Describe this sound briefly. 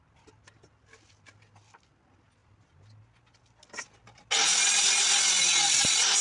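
Handheld electric circular saw cutting wood in short runs, its motor's whine falling away after each cut as the blade coasts down.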